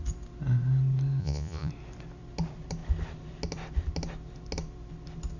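Scattered computer mouse and keyboard clicks as the software is worked, with a short low hum about half a second in.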